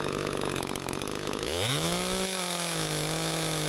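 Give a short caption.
Two-stroke chainsaw cutting wood.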